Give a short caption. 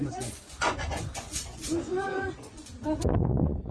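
Untranscribed voices and a few sharp clinks.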